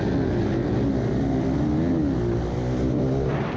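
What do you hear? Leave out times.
Pit bike engines racing, heard from a helmet camera on one of the bikes, the engine pitch rising and falling over and over as the riders throttle up and back off through the turns and jumps.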